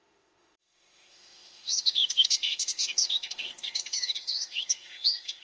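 Birdsong: a dense chorus of quick chirps and whistled glides that fades in about half a second in and then runs on loudly.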